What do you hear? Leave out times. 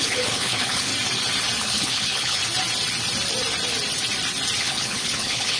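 Pieces of lapu-lapu (grouper) frying in hot oil in a wok, a steady sizzling hiss, half-cooked before going into a soup.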